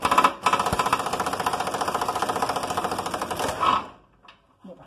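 Power impact wrench with a universal-joint socket hammering rapidly as it undoes an 18 mm bolt on a car's front subframe bracket, with two short pauses near the start. It stops about four seconds in, followed by a few light metallic clinks.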